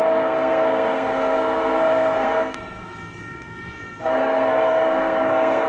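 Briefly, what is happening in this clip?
A Metra commuter train's multi-chime air horn sounding for the grade crossing.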